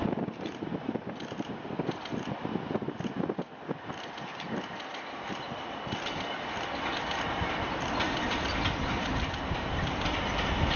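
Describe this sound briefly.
Container flat wagons of a freight train rumbling and clattering past at close range.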